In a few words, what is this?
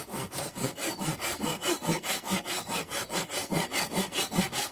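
hand saw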